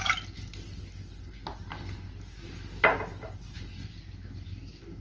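Water poured from a cup into an aluminium pan, splashing and trailing off within the first half second. Then low room tone with two light knocks, the louder one about three seconds in.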